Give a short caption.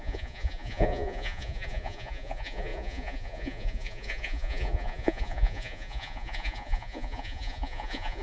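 Muffled underwater sound picked up by a submerged camera: a low rumbling wash of water with scattered knocks and swishes from the swimmer's movements.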